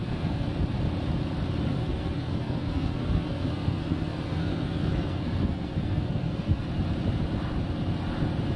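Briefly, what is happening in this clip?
Wind rushing over the microphone and tyre and road noise from a vehicle driving steadily along a paved road, with a low engine hum underneath.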